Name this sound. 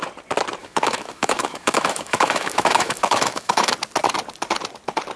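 horse hooves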